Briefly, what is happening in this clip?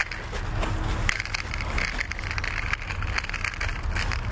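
Small metal diecast toy police car pushed by hand over rough concrete, its wheels rolling and grinding on the grit in a continuous crackly rumble.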